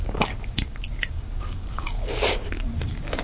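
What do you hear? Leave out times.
Close-miked chewing of a mouthful of takoyaki: a dense run of wet mouth clicks and smacks.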